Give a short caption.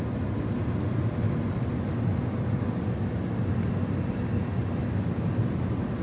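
Steady engine and road noise heard from inside a car's cabin while driving: an even low hum with no breaks or changes.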